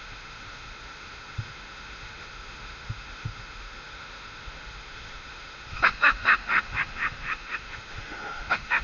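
Steady rush of small waterfalls pouring into a river pool. About five and a half seconds in, a rapid run of short repeated cries, about six a second, breaks in loudly, and a second run comes near the end.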